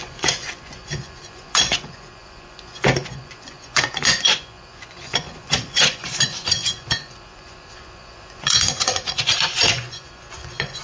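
Honda Goldwing clutch plates, metal steels and friction fibers, handled and shuffled apart by hand: scattered metallic clinks and short scrapes, with a quick flurry of them about nine seconds in.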